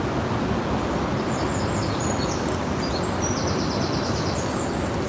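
River water flowing steadily. A small songbird sings high chirps and a fast trill from about a second in until near the end.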